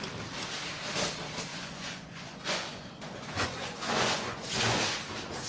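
An interior door opened by its round metal knob, followed by irregular bumps and rustling as someone moves through the doorway into the room.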